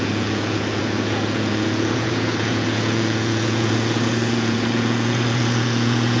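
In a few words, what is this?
tractor engine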